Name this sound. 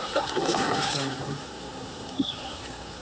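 water splash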